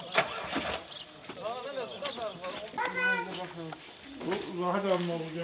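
Men's voices talking and calling out in an outdoor crowd, with one sharp click a little under half a second in.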